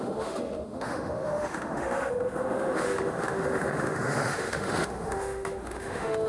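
Skateboard wheels rolling over an asphalt street, a steady rumble, with roller-skate wheels rolling alongside.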